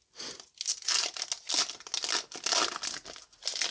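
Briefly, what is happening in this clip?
Foil Yu-Gi-Oh! booster pack wrapper being torn open and crinkled as the cards are pulled out of it.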